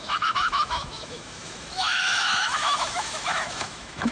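A person's sustained, honk-like shout or scream lasting about a second, preceded by a quick run of short pulsed sounds near the start. A single sharp knock comes near the end.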